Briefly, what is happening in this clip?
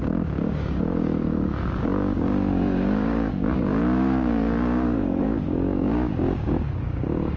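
Enduro dirt bike engine revving up and down off-road.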